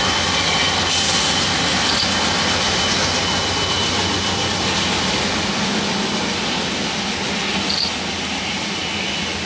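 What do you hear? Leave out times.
Diesel freight train passing, led by BC Rail locomotive 4605.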